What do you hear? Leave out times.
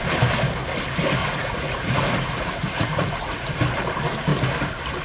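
Water churning and splashing behind a small homemade pedal-driven pontoon boat as it pulls away, gradually fading, with a few sharp knocks.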